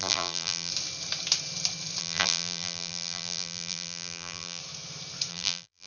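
Sliced onion, garlic, ginger, cashew pieces and whole dried red chillies sizzling steadily in hot oil in a non-stick frying pan. They are being fried until they just change colour. A spoon scrapes and taps against the pan as they are stirred, mostly in the first half, and the sound cuts off suddenly just before the end.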